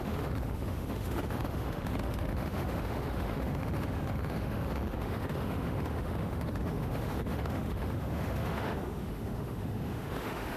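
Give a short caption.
Wind rushing hard over the microphone of a motorcycle at highway speed, with the bike's engine and road noise running steadily underneath as a low hum.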